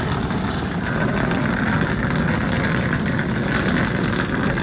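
Wheels of rolling luggage running over a paved footpath: a steady rumble with a light rattle.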